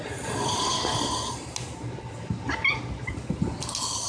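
A domestic cat purring steadily close to the microphone, a low continuous purr.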